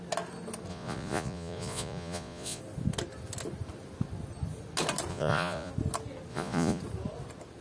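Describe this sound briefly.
Scattered small clicks and clinks of hands working spark plugs, a ratchet and ignition leads on a car engine.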